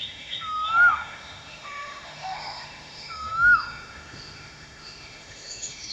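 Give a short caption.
Birds calling.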